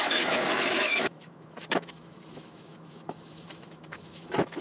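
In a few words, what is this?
band saw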